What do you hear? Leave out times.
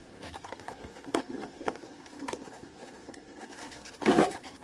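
Irregular scraping and rubbing close to the microphone.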